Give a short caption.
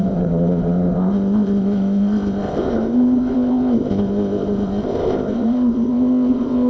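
Renault Clio RS rally car's four-cylinder engine, heard from inside the cabin, driven hard on a rally stage.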